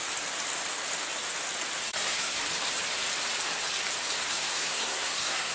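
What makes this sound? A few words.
rain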